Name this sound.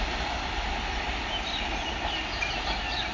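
train horn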